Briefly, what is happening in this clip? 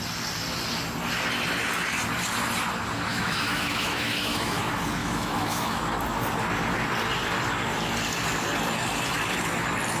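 Steady outdoor background noise.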